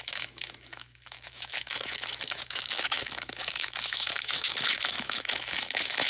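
Foil wrapper of a Panini Donruss basketball card pack crinkling and tearing as it is ripped open by hand: a dense run of crackles, with a short lull about half a second in.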